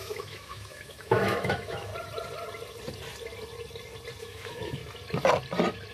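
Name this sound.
pouring liquid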